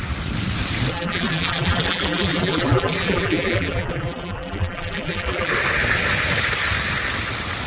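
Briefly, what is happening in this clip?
Small waves breaking and washing up a shingle beach in a steady, swelling surf, with wind rumbling on the microphone.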